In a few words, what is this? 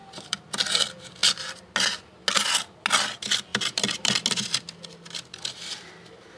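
frost scraping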